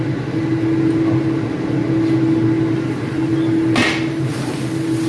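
A steady mechanical hum throughout, with a single sharp metal clank about three and a half seconds in as a spatula strikes the stainless steel wok.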